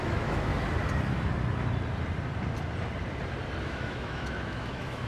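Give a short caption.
Steady street traffic noise from passing vehicles.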